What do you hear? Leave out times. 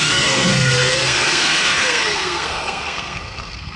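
Handheld power tool running steadily in a car body shop.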